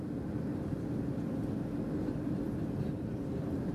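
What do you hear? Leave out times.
Boeing 737-300's CFM56-3 jet engines heard from inside the passenger cabin during the climb after takeoff: a steady low drone with a faint steady hum.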